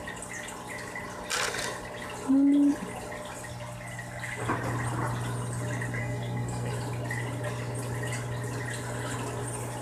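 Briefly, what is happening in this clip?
Steady faint water trickle and low hum of an aquarium filter.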